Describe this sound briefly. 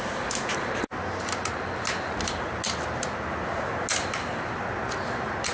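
Bicycle freewheel ratcheting as the rear wheel and chain are turned on a workstand.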